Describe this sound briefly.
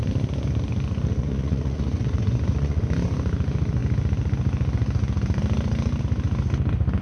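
Several ATV engines running and revving as the quads wade through a shallow, rocky river, with water splashing and churning around the wheels.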